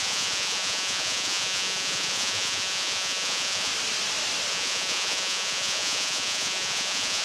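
The Dubai Mall's indoor waterfall: a tall curtain of water falling several storeys into a pool below, making a steady, even rushing hiss.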